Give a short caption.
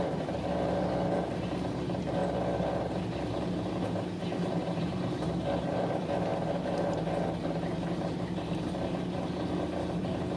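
Ragdoll cat purring steadily, a continuous low rumbling purr.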